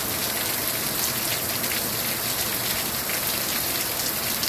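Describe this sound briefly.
Torrential downpour: heavy rain pouring steadily.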